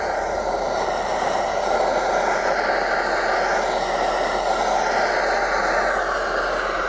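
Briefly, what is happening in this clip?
Handheld butane cartridge blowtorch burning with a steady hiss, its tone shifting slowly as it runs. The flame is heating a finned cylinder of an air-cooled VW Beetle engine to free the stuck cylinder.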